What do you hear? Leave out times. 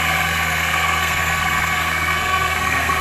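Iseki tractor's diesel engine running steadily under load as it pulls a rotary tiller through paddy mud.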